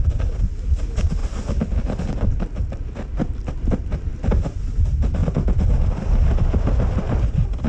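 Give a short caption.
Sledge sliding down a packed-snow run, a steady low rumble with a rapid, irregular clatter of small knocks and scrapes as it runs over the bumpy snow.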